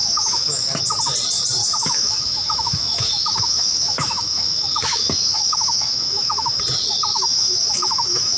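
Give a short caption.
Insects shrilling steadily at a high pitch.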